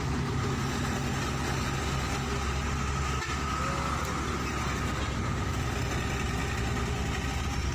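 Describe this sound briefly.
Diesel engines of heavy cargo trucks running steadily close by, a low rumble with a faint high whine that comes and goes.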